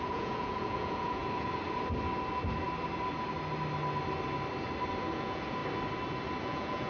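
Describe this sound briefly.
R142A subway car running and slowing into a station, with wheels squealing and rumbling on the rails.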